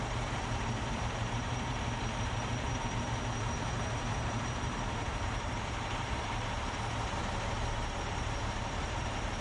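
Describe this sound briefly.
Heavy Peterbilt rotator tow truck's diesel engine running steadily under raised idle, powering the boom hydraulics during a lift.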